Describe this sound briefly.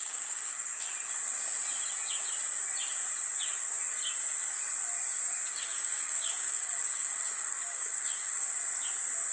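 Steady high-pitched drone of insects in the bush.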